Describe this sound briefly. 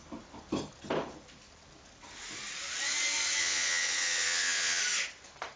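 A few sharp knocks as the metal shelf bracket is set against the wall.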